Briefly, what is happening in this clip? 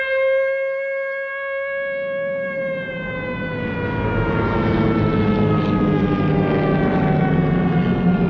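Air-raid siren winding up, rising quickly in pitch to a steady tone.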